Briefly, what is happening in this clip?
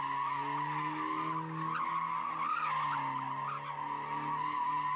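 Subaru BRZ's flat-four engine, breathing through an Invidia exhaust, revs up and down while the tyres squeal in one long, steady screech as the car drifts.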